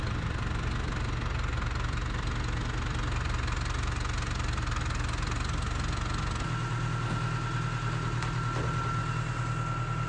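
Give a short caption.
Massey Ferguson tractor engine running steadily, driving a PTO log splitter.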